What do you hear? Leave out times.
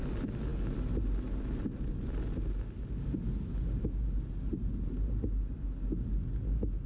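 Cabin noise of a car driving through heavy rain on flooded streets: a steady low rumble with the hiss of rain and wet tyres on standing water.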